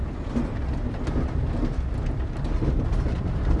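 Steady low engine and road rumble heard from inside a vehicle's cab while driving over a snow-covered ramp, with a few faint rattles.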